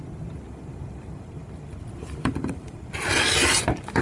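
A couple of light clicks, then a rotary cutter's blunt blade rolling along a steel rule through a strip of Theraband Gold latex, a scraping cut lasting under a second near the end.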